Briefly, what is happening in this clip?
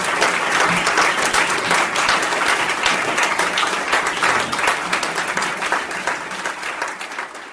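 Audience applauding, many hands clapping at once.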